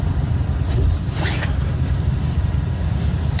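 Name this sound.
angle grinder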